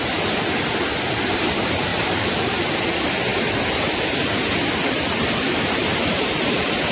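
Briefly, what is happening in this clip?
Steady rush of a waterfall and river: an even, unchanging wash of falling water.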